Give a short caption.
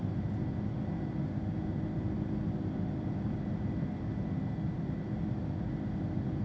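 Cabin sound of a Boeing 767-300ER climbing after takeoff, heard from a seat over the wing: its General Electric CF6-80C2 turbofans give a steady deep roar with a low hum and a thin high whine.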